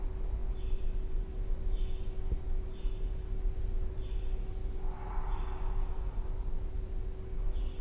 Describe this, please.
Soundscapes > Indoors
Building entrance hall. Dog barking in the distance.
Recording of the entrance hall of my apartment building. you can hear the natural reverb of the place and a dog barking in the distance. Recorded with the integrated microphones on a Zoom H5, stereo settings.
h5, hall, reverb